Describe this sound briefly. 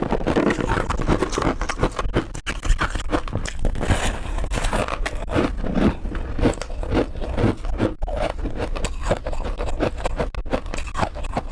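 Close-miked crunching and chewing of hard, frost-covered freezer ice: a dense, continuous run of crisp crunches as the ice is bitten and ground between the teeth.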